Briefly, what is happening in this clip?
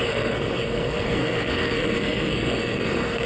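Ice hockey faceoff.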